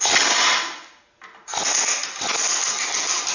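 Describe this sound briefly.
Pneumatic ratchet wrench run in three bursts.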